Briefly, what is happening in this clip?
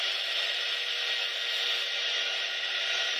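Electric angle grinder with a sanding disc running steadily at full speed, whining, with the hiss of bamboo sticks being ground against the disc to shape them into pegs.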